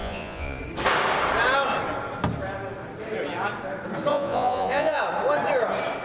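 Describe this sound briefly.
A squash rally: the ball is struck by rackets and smacks off the walls of a glass-backed court in a run of sharp knocks, with shoes squeaking on the wooden floor.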